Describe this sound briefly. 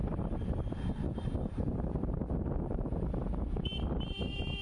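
Steady low rumble of a moving vehicle with wind buffeting the microphone.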